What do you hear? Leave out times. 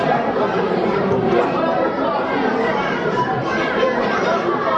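A group of boys all talking over one another, a steady babble of chatter with no single voice standing out.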